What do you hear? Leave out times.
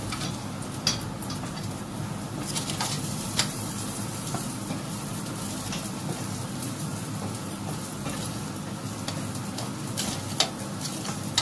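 Steady sizzling hiss with scattered small crackles and clicks, from honey-glazed chicken wings just cooked in an air fryer.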